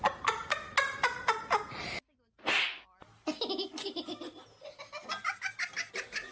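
Laughter in quick repeated ha-ha pulses, breaking off for a moment a little under two and a half seconds in, then starting again. In the gap there is one short hiss.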